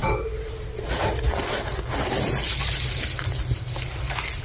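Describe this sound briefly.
Rabbits rustling and crunching in dry hay.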